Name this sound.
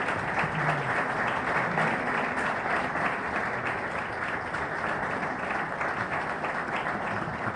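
applause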